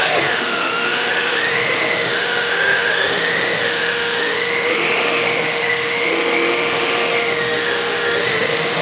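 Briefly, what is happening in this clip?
Numatic Henry Xtra vacuum cleaner switched on.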